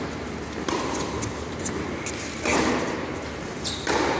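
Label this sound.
tennis ball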